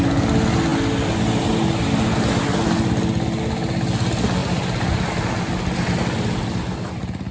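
A small boat's engine running steadily out on the water, fading away near the end.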